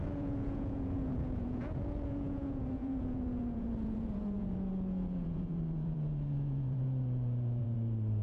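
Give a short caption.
Kawasaki Ninja 1000SX's inline-four engine through an Orion aftermarket exhaust, heard from the rider's seat.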